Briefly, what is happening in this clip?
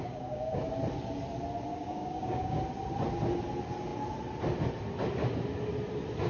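Tsurumai Line subway train accelerating: its motor whine rises steadily in pitch over the rumble of the running gear, with wheels clacking over rail joints.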